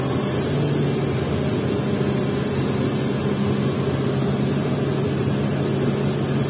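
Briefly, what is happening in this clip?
Heavy diesel engines of a tracked excavator and a logging truck running steadily.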